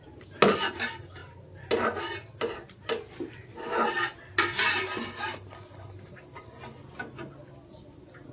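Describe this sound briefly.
Metal spatula scraping along a frying pan and clinking against a glass bowl as fried eggs are lifted out and dropped into the bowl, in several short irregular bursts.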